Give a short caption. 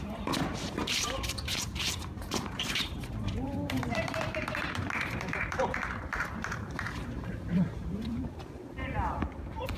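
Tennis ball being struck by rackets during a doubles point: sharp pops.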